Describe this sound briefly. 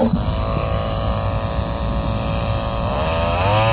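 Parkside cordless oscillating multi-tool with a scraper blade, buzzing as it scrapes flaking paint off a wooden board.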